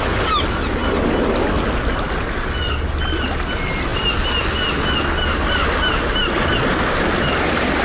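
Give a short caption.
Small waves washing onto a stony beach.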